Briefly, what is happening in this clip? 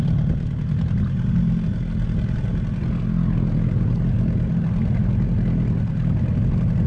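Boat's outboard motor running steadily at low trolling speed, a constant low drone with no change in pace.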